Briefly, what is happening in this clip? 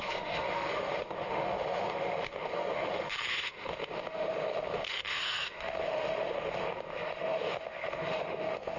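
Polyurethane skateboard wheels rolling and carving over smooth concrete, heard up close from a camera mounted on the board. A continuous rumble is dotted with frequent clicks and knocks.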